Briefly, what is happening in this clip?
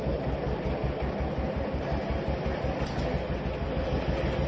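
John Deere 720's two-cylinder diesel engine running with a steady, pulsing exhaust beat.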